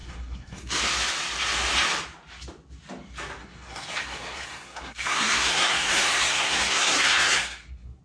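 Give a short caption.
Cordless drill-driver running in several short bursts, its pitch rising as it spins, as screws holding the wooden frame are backed out.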